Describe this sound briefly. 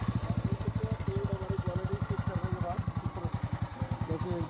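Royal Enfield Bullet Electra's single-cylinder four-stroke engine idling with a steady, even beat, heard close to the exhaust silencer.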